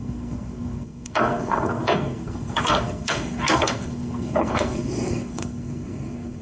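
Sharp metallic clicks and knocks, about a dozen between roughly one and a half and five and a half seconds in, from metal parts being handled and the ring gear being turned inside the open differential of a GM 10-bolt 8.5-inch rear axle.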